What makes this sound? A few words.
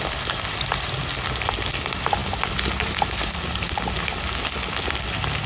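frying pan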